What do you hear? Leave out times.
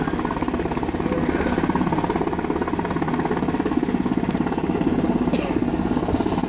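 UH-60 Black Hawk helicopter hovering close by, its rotors beating in a loud, steady, rapid chop.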